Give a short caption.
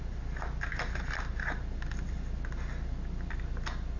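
A deck of tarot cards being shuffled by hand: a run of short, irregular clicks and flicks of card against card.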